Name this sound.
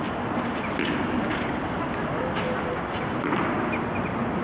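knock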